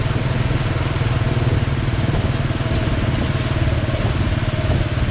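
Motorbike riding in city traffic: steady engine and road noise under heavy wind rumble on the microphone, with a faint steady whine through most of it.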